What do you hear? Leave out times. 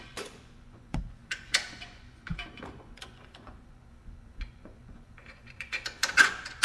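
A hand ratchet clicking and metal tools and bolts clinking as the front strut is bolted back to the steering knuckle. The clicks and knocks come irregularly.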